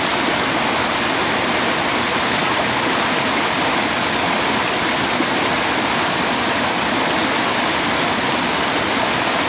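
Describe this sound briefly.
Small waterfall cascading over rock ledges into a shallow pool, a steady rushing and splashing of water.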